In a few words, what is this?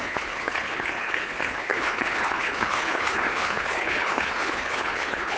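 audience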